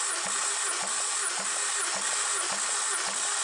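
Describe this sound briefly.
BMW N46B20B 2.0-litre four-cylinder petrol engine turned over on its starter for a compression test of cylinder one.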